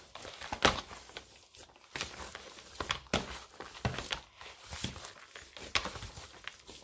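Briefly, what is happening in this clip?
Pastry dough being mixed in a bowl.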